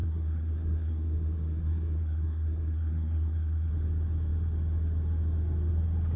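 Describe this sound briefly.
Kobelco amphibious excavator's diesel engine running steadily as the arm digs mud, a deep even drone heard close up from the operator's position.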